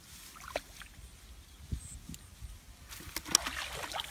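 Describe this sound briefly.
Hands groping and sloshing in a shallow muddy pool while feeling for fish, with irregular splashes and knocks.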